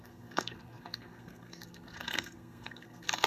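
A goldendoodle chewing a raw chicken leg quarter: scattered wet crunches of bone and meat, single ones at the start and just under half a second in, then short clusters about two and three seconds in.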